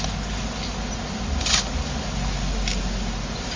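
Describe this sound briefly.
Ground dove pecking at cracked corn and bread on newspaper: irregular sharp taps, sometimes several in quick succession. A few faint short high chirps come now and then.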